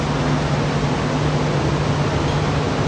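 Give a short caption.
Steady mechanical hum of building ventilation, fans or air conditioning.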